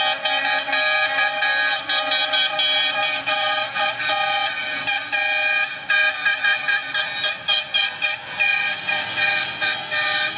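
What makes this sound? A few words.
vehicle horn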